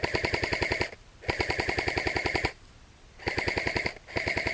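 Airsoft M4-style rifle firing on full auto in four short bursts of rapid, evenly spaced shots, about fifteen a second, the longest a little over a second.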